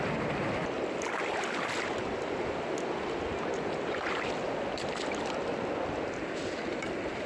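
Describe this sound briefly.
Shallow river rushing over rocks, a steady wash of running water.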